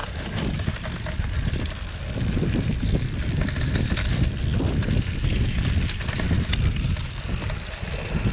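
A mountain bike rolling fast over a rough trail, with wind buffeting the microphone in a heavy, low, continuous rumble. Many short knocks and rattles from the bike and tyres on the ground run through it.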